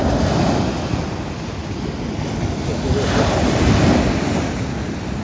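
Sea waves breaking on a pebble beach and washing up the shore, swelling twice, about three seconds apart.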